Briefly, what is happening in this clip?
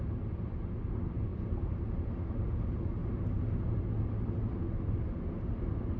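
Car driving steadily: a low rumble of road and engine noise heard from inside the cabin.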